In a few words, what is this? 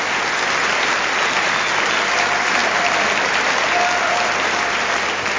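audience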